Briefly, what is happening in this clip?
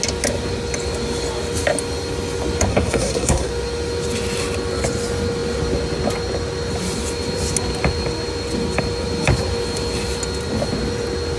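Scattered light clicks and knocks of hand tools on metal, over a steady hum.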